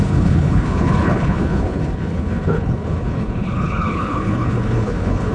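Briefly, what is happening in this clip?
Heavy highway traffic: engines and tyres, with car horns honking.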